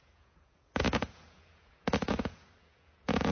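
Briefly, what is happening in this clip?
Daytime fireworks.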